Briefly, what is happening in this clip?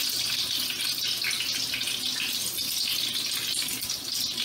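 Breaded chicken rolls frying in olive oil in a pan: a steady sizzle with small crackles.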